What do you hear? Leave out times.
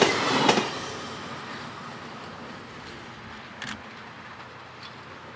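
Container freight train hauled by an EH500 electric locomotive passing close at speed.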